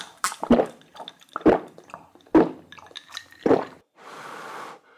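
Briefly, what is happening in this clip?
Close-miked eating.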